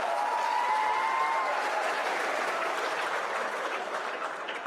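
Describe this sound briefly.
A large audience applauding and laughing together, with a few voices in the crowd.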